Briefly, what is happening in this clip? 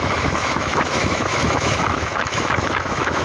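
Motor scooter riding through town: steady engine and road noise with wind on the microphone. The low rumble swells and eases a little as the speed changes.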